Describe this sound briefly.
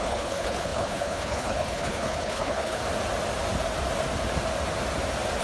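Steady loud rush of air and engine drone inside the cargo hold of a transport aircraft flying with its rear ramp open, with a steady hum running through it.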